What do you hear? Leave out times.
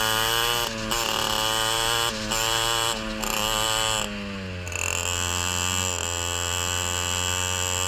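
Racing kart engine at full throttle, its note climbing steadily along the straights and dropping away when the driver lifts for corners.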